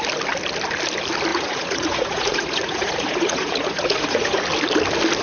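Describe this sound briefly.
River current flowing steadily, a continuous rush of moving water.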